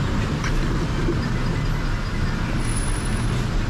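Street traffic noise: a steady, unbroken sound of motor vehicles on a busy road.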